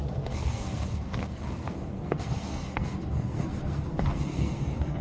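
Footsteps on dry grass and a dirt path, with rustling and scattered light ticks.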